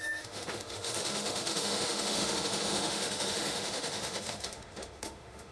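Sewing machine stitching blouse cloth in a fast, even run of stitches that starts about a second in and stops near the end, followed by a few sharp clicks.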